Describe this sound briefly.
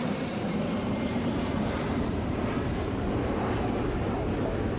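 Boeing C-17A Globemaster III's four Pratt & Whitney F117 turbofan engines at take-off power as the aircraft climbs out low and passes. It makes a loud, steady jet noise, with high whines that slide down in pitch as it goes by and heads away.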